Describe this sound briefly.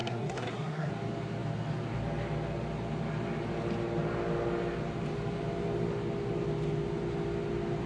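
A steady machine hum with several held tones and a few faint scattered clicks.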